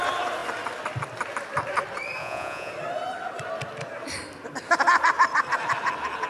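Live audience laughing and chattering, then loud clapping that breaks out about four and a half seconds in.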